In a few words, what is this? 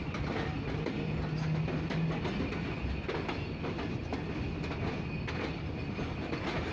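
train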